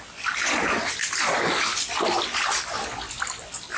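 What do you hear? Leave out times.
River water splashing and sloshing in irregular strokes as a man works a dugout log boat through the shallows.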